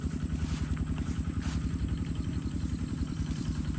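Small engine idling steadily, with a fast, even low pulse.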